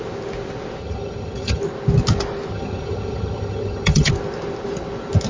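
Computer keyboard typing and mouse clicks in three short clusters: one about one and a half seconds in, a louder one about three and a half seconds in, and one just before the end, over a faint steady hum.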